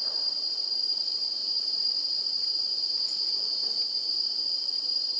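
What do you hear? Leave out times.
A steady, high-pitched drone of insects, unbroken and even in level.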